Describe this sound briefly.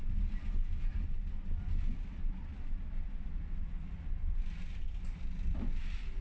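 Ikarus 280 articulated bus heard from inside while under way: a heavy diesel rumble with its ZF automatic gearbox howling in slowly rising whines, and the axle whine the model is known for.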